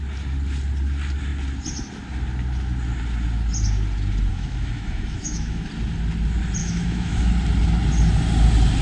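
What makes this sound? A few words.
vehicle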